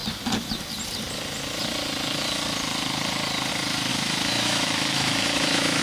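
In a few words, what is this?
motorcycle engine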